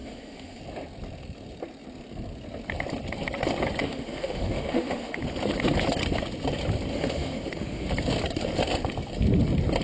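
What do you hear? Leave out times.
Mountain bike ridden fast downhill on a rocky dirt trail: tyres crunching over stones and dirt, the bike and handlebar-mounted camera clattering, with wind rushing over the microphone.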